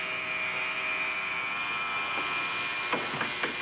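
Electric razor buzzing steadily. A few light knocks come about three seconds in.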